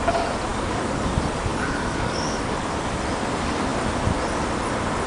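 Steady outdoor background noise, a low rumble and hiss, with a few faint short chirps.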